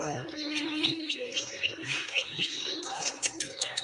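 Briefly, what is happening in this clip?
Small birds chirping.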